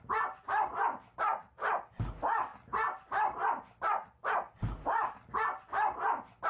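A small Maltese dog barking over and over as it spins in circles: a quick, even run of short, high yaps, nearly three a second.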